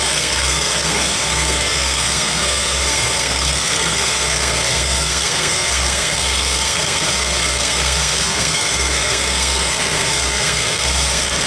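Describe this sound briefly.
Motor-driven, 3D-printed circular knitting machine running steadily while it knits: a constant mechanical hum with a thin steady whine and a fluttering low rumble underneath.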